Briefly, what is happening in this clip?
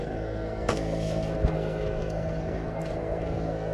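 A small engine aboard a wooden fishing boat running steadily with an even hum, with scattered knocks and clicks on the hull.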